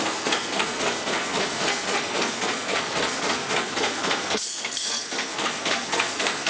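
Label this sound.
cutting machine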